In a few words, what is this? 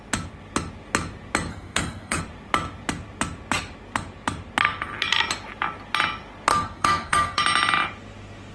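hammer and anvil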